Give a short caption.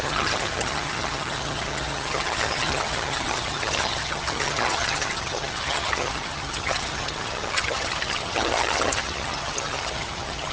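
Ship's wake water sloshing and splashing along a riverbank in irregular surges.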